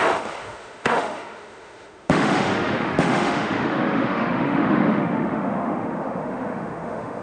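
Klasek 'Bombenrohr DumBum' salute mortar tube firing: two sharp lift-off bangs under a second apart, then two loud salute bursts in the air about a second apart. The first burst is followed by a long rolling echo that slowly dies away.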